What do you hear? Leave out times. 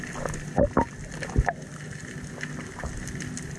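Underwater ambience heard through a diving camera.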